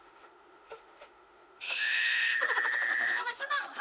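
A few faint crunches of chewing. About two seconds in, a loud, steady, high-pitched alarm-like buzzer tone lasts about a second and a half and cuts off sharply. A short vocal cry follows near the end.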